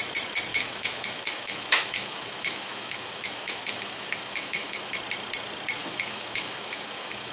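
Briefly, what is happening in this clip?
Two sticks of white chalk tapped and clicked against each other.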